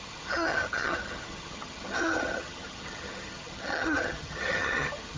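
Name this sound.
human breathing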